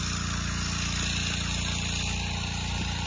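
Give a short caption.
Water spraying steadily from a hose nozzle onto loose red clay, a constant hiss, over a steady engine-like hum.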